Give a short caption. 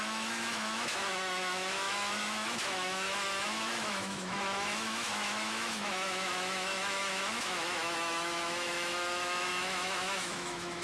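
Audi A3 race car's engine heard from inside the cockpit, driven hard at high revs.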